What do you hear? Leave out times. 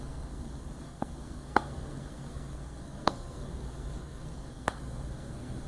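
Small tactile push-button switches on a circuit board clicking as a finger presses them.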